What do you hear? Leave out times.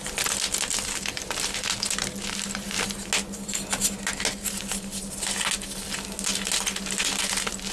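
Gym chalk blocks crushed and crumbled by hand: irregular, medium-crunchy crackles and snaps as the chalk breaks, with softer crumbling of pieces and powder between them.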